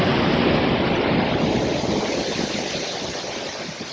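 Waterfall in heavy flow, the falling water and spray making a steady rushing noise that fades gradually over the last two seconds.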